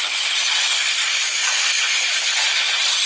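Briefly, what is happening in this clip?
A pair of Soviet steam locomotives passing close by under steam, with a steady loud hiss of steam.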